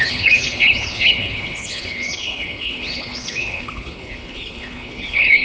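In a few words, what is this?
bird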